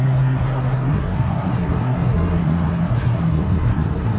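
Steady low mechanical hum that holds at the same pitch and level throughout.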